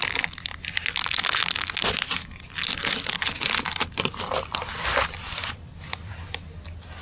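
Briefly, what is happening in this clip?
Crunching and crinkling as crisp hot bread is handled and broken.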